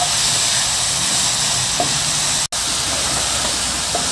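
Mushrooms and pepperoni sizzling in a frying pan over hot embers: a steady hiss with a few faint pops. The sound cuts out for an instant about two-thirds of the way through.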